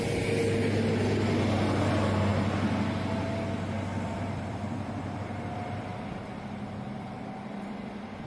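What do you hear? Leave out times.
A GWR High Speed Train (InterCity 125) running past.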